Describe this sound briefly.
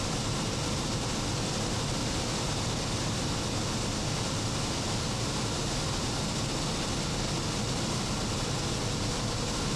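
Machine room of the E 94 electric locomotive under way: a steady rushing machinery noise with a constant mid-pitched hum.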